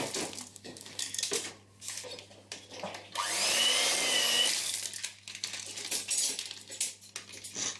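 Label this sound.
hand mixer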